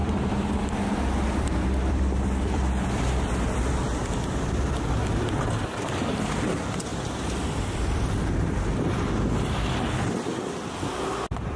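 Road traffic on a town street, a steady noise of engines and tyres, with a heavier low rumble of a vehicle passing close about a second or two in.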